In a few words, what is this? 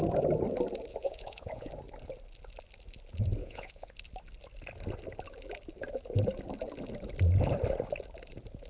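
water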